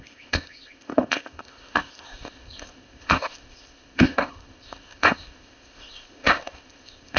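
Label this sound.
pick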